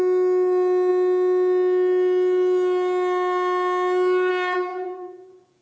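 A conch shell (shankha) blown in one long, loud, steady note that wavers and fades out near the end.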